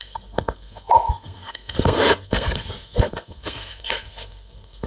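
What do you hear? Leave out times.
Hand saddle-stitching leather: needles pushed through punched stitching holes and thread drawn tight through the leather with short rasps, among small clicks and taps.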